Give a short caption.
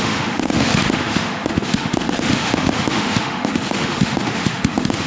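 Consumer aerial fireworks going off overhead.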